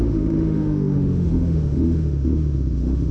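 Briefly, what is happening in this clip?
Bajaj Pulsar NS200's single-cylinder engine running loud through an SC-Project aftermarket exhaust while the motorcycle is ridden.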